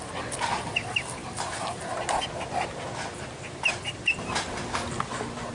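A dog sniffing and moving about, with scattered small clicks and a few very short high chirps: a pair about half a second in and a quick cluster near three and a half seconds in, the loudest moments.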